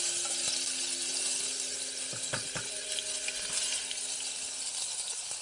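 Chopped vegetables being tipped and scraped out of a plastic container into a steel cooking pot, with a few sharp knocks a little under halfway through, over a steady hiss.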